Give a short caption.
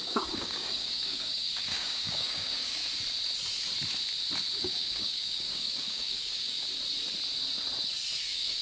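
Steady high-pitched drone of a rainforest insect chorus.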